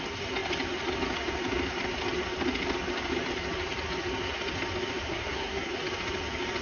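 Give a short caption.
Mini lathe running steadily while a twist drill in the tailstock chuck is fed into the spinning workpiece.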